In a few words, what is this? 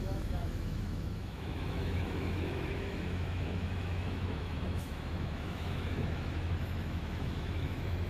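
bus engine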